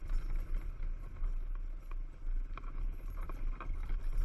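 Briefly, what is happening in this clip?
Small single-cylinder enduro motorcycle ridden over a rough dirt forest track, its engine running under load with heavy wind buffeting on a helmet-mounted microphone and scattered clattering knocks from bumps.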